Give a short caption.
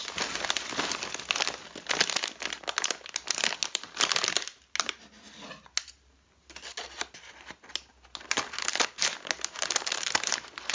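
Plastic snack bag of caramel popcorn crinkling and crackling as hands handle and turn it over, in irregular bursts with short pauses.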